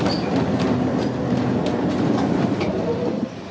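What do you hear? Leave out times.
Interior of a vintage four-wheel tramcar running along its track: a steady hum from the motor and wheels on the rails.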